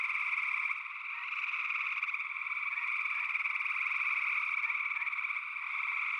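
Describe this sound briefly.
A dense chorus of gray treefrogs trilling, many calls overlapping into a continuous, unbroken wall of sound.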